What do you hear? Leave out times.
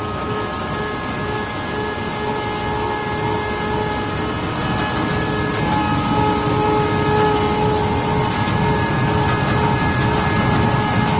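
Tractor-driven sunflower-seed threshing machine running, a steady mechanical whine over a dense hiss as hand-fed sunflower heads go through the drum.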